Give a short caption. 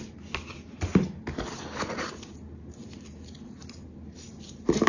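Paper and card packaging of an iPad Air box being handled: rustling, sliding and pulling at the paper documentation sleeve and cards, with a few light knocks against the box's paper tray.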